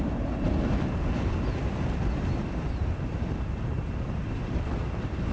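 Low, steady rumble of jet aircraft engines, with wind buffeting the microphone.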